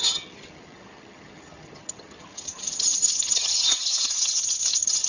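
Canola oil hitting a hot stainless-steel frying pan and starting to sizzle: a steady, high hiss with small crackles that sets in about two and a half seconds in and keeps going.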